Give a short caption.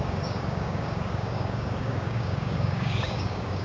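Outdoor ambience.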